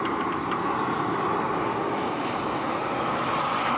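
Boeing 737-800's CFM56-7B turbofan engines on final approach with the landing gear down: a steady jet roar that grows slightly louder as the aircraft nears.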